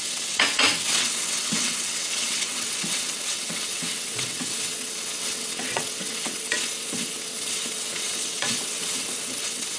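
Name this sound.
frying food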